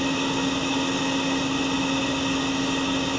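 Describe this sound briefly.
Steady background hum with an even hiss and a few faint high tones, unchanging throughout, with no distinct events.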